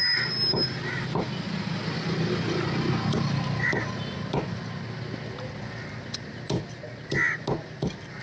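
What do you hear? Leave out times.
Heavy butcher's cleaver chopping chicken on a wooden log chopping block.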